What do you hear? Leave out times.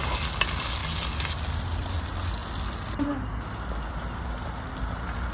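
Prawns frying in hot oil in a clay pot with a steady sizzle while a wooden spatula stirs them.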